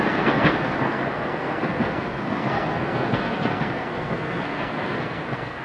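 A 1950s diesel multiple unit running away along the track, with a few wheel clicks over the rail joints, fading steadily as it draws off.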